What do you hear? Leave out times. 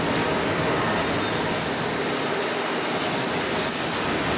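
Rotary milking parlour running: a steady mechanical rumble and hiss from the turning platform and milking machinery.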